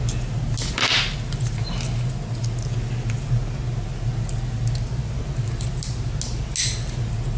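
Sharp clicks and light scraping as the plastic casing is picked and peeled off a laptop CMOS coin-cell battery, the loudest snap about half a second in and another near the end. A steady low hum runs underneath.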